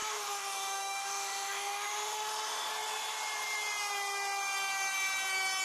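Handheld trim router running at full speed while cutting a shallow recess into a wooden wardrobe door panel: a steady high whine with several tones over the hiss of the bit chewing through the board.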